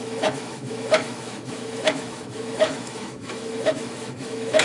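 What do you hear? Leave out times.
Canon Pixma TR4720 inkjet printer printing a two-sided copy.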